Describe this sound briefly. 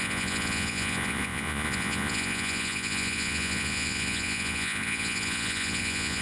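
Cessna 172's piston engine and propeller droning steadily, heard inside the cockpit, during the approach to landing.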